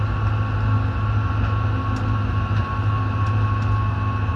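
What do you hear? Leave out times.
Stadler Citylink Class 399 tram-train running at steady speed on mainline track, heard from inside the driver's cab. A constant low rumble carries a steady high whine, with a few faint clicks from the wheels and track.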